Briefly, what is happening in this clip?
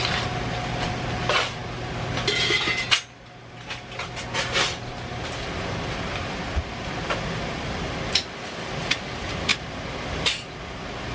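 Dishes and utensils clattering and knocking at a stainless-steel sink, scattered sharp clinks over a steady background of machinery noise.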